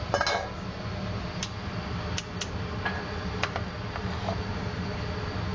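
Potato chunks pushed off a cutting board into a pot of simmering stew with a wooden spoon: scattered sharp clicks and knocks of spoon, board and potatoes against the pot, about seven in all, over a steady low hum.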